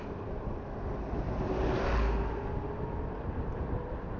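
Wind rushing over the microphone of an electric bike ridden at about 35 km/h on throttle alone, with tyre and street noise under it. A stronger gust buffets the microphone about two seconds in.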